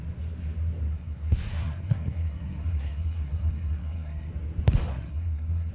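Schindler electric traction lift car travelling, a steady low rumble with a few short knocks, the strongest about four and a half seconds in.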